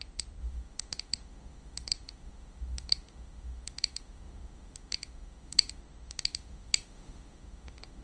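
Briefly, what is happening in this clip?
Close-miked chewing of a crunchy sweet snack.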